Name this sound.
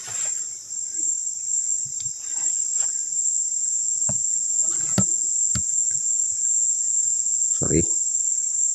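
insects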